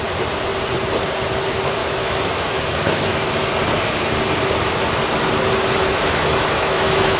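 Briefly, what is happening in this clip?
High Speed Train coaches rolling slowly past as the train slows.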